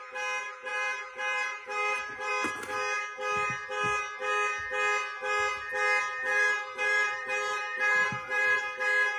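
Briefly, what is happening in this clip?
A couple of knocks.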